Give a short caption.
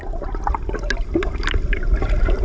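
Seawater splashing and gurgling around a camera held at the surface and dipping in and out of the water.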